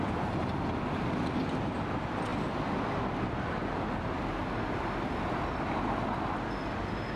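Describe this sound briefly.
Street traffic: cars driving past in a steady wash of road noise.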